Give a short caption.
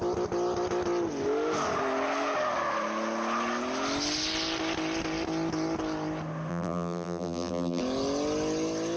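Turbocharged BMW M50 straight-six in an E36 drifting.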